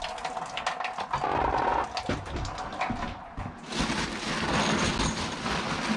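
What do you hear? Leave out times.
Milwaukee M12 cordless copper tubing cutter running as it spins around a copper water pipe, in two runs.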